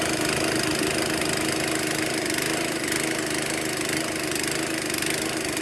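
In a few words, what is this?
air compressor engine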